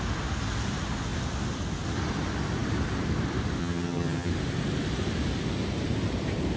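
Ocean surf washing onto a sandy beach: a steady rumble and hiss.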